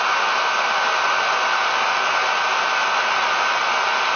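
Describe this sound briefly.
Handheld hair dryer running steadily: an even blowing whir with a constant high whine.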